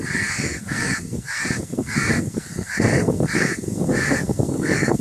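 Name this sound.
crow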